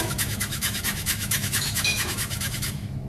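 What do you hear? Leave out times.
A carrot being grated on a flat handheld metal grater.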